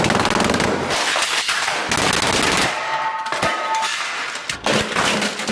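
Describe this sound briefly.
A printer's plastic casing being smashed to pieces: a rapid, irregular series of hard impacts and cracking plastic.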